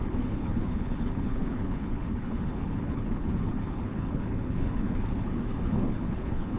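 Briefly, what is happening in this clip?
Running noise inside a JR West 223 series 2000 subseries electric train's motor car, which has a Mitsubishi IGBT VVVF drive: a steady rumble of the wheels and running gear as it runs along. A faint high whine comes and goes over the rumble.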